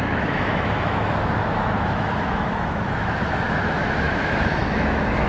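Engine of a medium-duty delivery box truck running with a steady low rumble as the truck moves slowly through the street.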